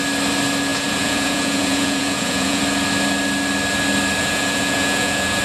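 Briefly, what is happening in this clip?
Numatic tub vacuum cleaner running steadily: a constant motor whine over the rush of air through the hose.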